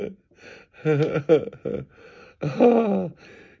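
A man laughing in a few short bursts, with gasps of breath between them.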